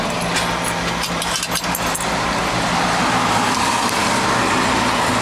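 The 450-horsepower engine of a restored 1971 Chevrolet C-10 pickup idling steadily, heard from inside the cab. A few sharp clicks and rattles come about a second in.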